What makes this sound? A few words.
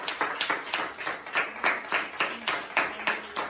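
clapping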